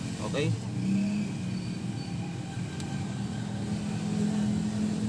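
A steady low motor hum, like an engine running, throughout, with one short spoken word about half a second in.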